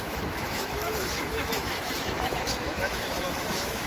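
Wind rumbling on the microphone over outdoor crowd ambience: faint, indistinct voices and the crunch of footsteps on packed snow, roughly two steps a second.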